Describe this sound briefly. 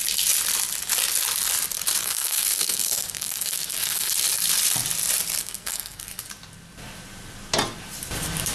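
A wrapper crinkling and tearing as it is pulled off a wedge of blue cheese by hand.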